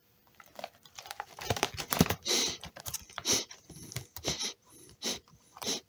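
Lay's potato chips being crunched and chewed close to the microphone: a run of irregular, crisp crunches that starts about half a second in.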